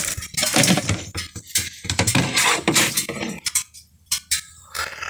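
Hollow plastic knocks and thunks of a hard-sided drink cooler being tipped and jostled, a quick run of loud knocks over the first three seconds or so, then a few light clicks.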